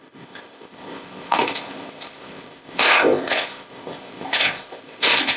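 Small handling knocks and a clink on a desk, then a plastic trigger spray bottle spraying water onto a CD lying on a towel near the end.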